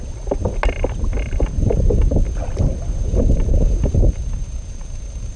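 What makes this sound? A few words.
fish splashing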